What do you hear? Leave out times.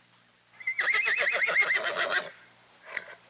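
Horse whinnying.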